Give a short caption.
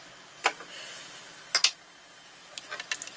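Irregular small clicks and taps from fingers handling wire leads and a circuit board.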